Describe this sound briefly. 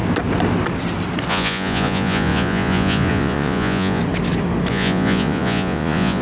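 Shiba Inu puppy's claws tapping on stone paving tiles.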